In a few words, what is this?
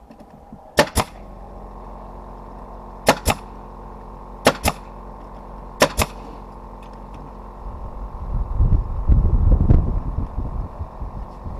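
nail gun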